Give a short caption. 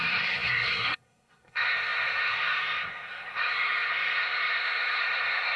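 Model diesel locomotive's DCC sound decoder sounding a multi-chime air horn through its small onboard speaker: a short blast, a brief dip.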